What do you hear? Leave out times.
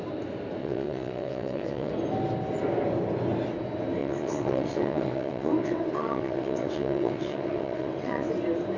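Alstom ONIX 1500 IGBT-VVVF traction system of a C751A metro train, heard from inside the carriage: several whining tones climb in pitch together as the train pulls away and accelerates.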